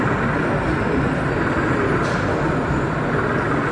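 OO gauge model train rolling along its track, heard against steady background noise of a busy exhibition hall.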